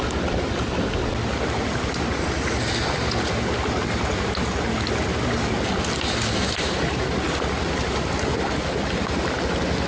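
Steady rush of a shallow stream flowing over stones, with a handful of sharp clicks and taps scattered through it.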